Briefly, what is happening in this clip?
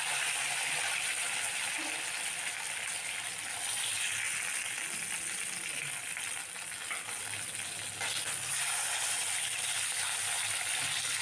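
Masala-coated king mackerel frying in hot coconut oil in a nonstick kadai, with a continuous sizzle. The sizzle swells louder several times as the pieces are moved and lifted out with a spoon.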